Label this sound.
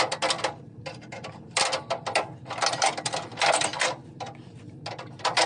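hand tools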